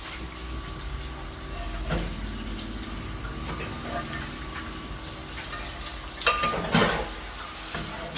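Kitchen tap running while dishes are scrubbed and rinsed in a steel sink, with a clatter of pans and plates about six seconds in and a sharp clank near the end.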